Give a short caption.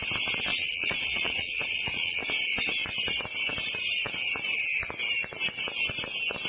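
Dense fireworks barrage: many whistling fireworks sounding together, each pitch sliding downward, over a continuous crackle of bursts and bangs.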